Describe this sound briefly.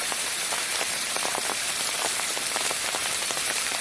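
Water running and splashing down a small cascade over flat rocks: a steady, even spatter with no pauses.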